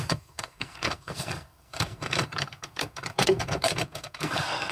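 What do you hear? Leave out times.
Plastic clicking, knocking and rattling as a Renault 9 Broadway's instrument cluster is worked out of its dashboard housing, its retaining tabs pressed and the cluster pulled free.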